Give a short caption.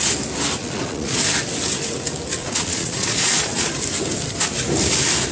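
Hands crushing and crumbling dry, dusty sand-cement shapes: crunching and crackling as the chunks break, with loose powder pouring onto a dry pile.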